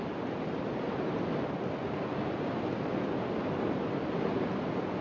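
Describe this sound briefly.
Water rushing and splashing over a turning waterwheel.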